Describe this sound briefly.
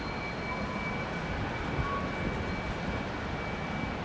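Airbus A330-200 jet engines running on the landing rollout on a wet runway: a steady rushing noise with a steady high whine.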